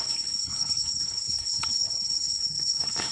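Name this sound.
rooster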